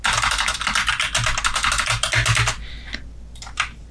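Fairly faint typing on a computer keyboard: a fast run of keystrokes for about two and a half seconds, then a pause and a couple of separate key presses near the end.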